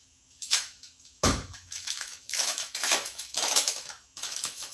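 Foil wrapper of a Select baseball card pack crinkling as it is torn open by hand, with a dull thump about one and a half seconds in.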